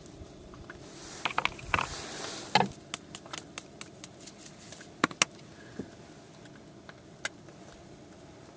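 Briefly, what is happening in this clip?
Food preparation: a table knife scraping and spreading mashed avocado on toast.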